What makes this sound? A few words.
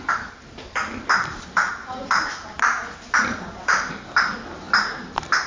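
scraping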